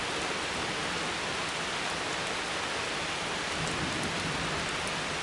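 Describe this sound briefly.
Steady, even rain falling and pattering on surfaces during a thunderstorm.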